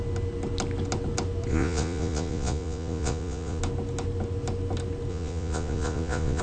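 Light, irregular clicking, a few clicks a second, over a steady electrical hum from a desktop PC whose Asus ROG Maximus VIII Hero motherboard is stuck in a boot loop, starting and shutting down right away.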